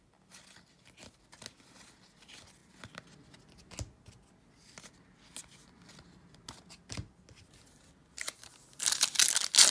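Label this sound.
pack wrapper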